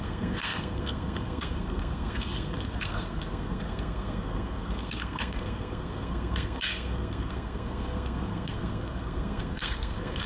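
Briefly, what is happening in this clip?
Asus FX504GD laptop's plastic display bezel being pried off with a playing card.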